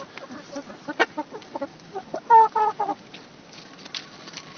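Hens clucking softly while they peck and scratch through a compost pile, with scattered light ticks throughout; a quick run of three short clucks comes a little past halfway.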